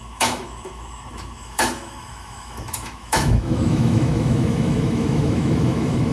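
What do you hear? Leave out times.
Gas burner being lit: a couple of sharp igniter clicks.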